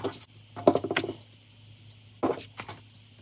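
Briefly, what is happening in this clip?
Soft rustles and taps of paper squares being handled and pressed down while gluing. They come in a few short bursts.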